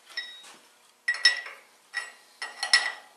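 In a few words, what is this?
V-block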